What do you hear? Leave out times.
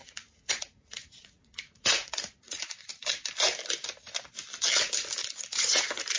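A foil trading-card pack (Select basketball) being torn open by hand, its wrapper crinkling in a series of irregular crackling tears.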